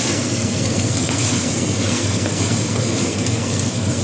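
Beef balls in a thick sauce sizzling steadily in a nonstick frying pan while being stirred with a wooden spatula, with a few faint scrapes and taps.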